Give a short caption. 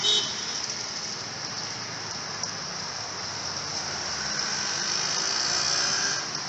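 Dense, high-pitched twittering of a large flock of swiftlets circling in the air, going on steadily.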